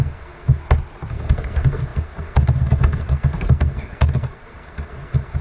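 Typing on a computer keyboard: irregular keystrokes in short runs, each click with a dull thud.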